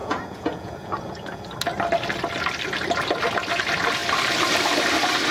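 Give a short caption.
Empty wire fry basket lowered into a turkey fryer's pot of hot oil: a couple of metal clinks.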